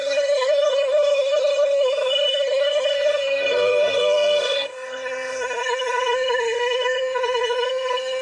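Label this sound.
siren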